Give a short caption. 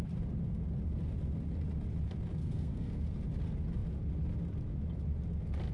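Airbus A380 cabin noise while taxiing, heard from inside the upper-deck cabin: the steady low rumble of the Rolls-Royce Trent 900 engines at taxi power and the airliner rolling along the taxiway.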